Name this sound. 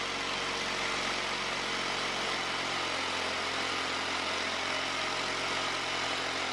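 rotary hammer drill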